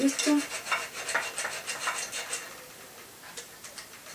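Knife sawing through a halved orange on a plate, with the blade and fork scraping and clicking against the plate in quick, irregular strokes that thin out past the middle.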